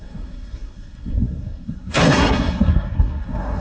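A single shot from a shoulder-fired M3 Carl Gustaf recoilless rifle about two seconds in: a sharp report that dies away over about a second. Wind rumbles on the microphone before and around it.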